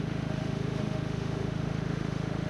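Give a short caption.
Honda self-propelled lawn mower's four-stroke engine running at a steady pitch while mulching buffalo grass, growing steadily louder as it comes closer.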